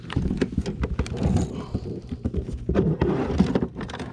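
Close rustling and a rapid, irregular run of knocks and thumps: handling on a plastic fishing kayak, with clothing brushing against the microphone.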